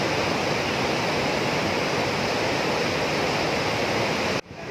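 Loud, steady rushing of water at a dam. It cuts off abruptly near the end, leaving a quieter rush.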